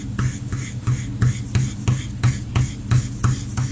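Soft 6B graphite pencil scratching faintly on drawing paper in quick, short, repeated strokes, about three a second, as fur is sketched in with curved hair lines.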